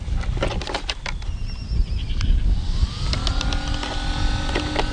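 Wind on the microphone and clicks of hands handling the Arrma Typhon 6S RC buggy's plastic body. About two and a half seconds in, a small electric motor whine on the buggy rises in pitch and settles into a steady hum.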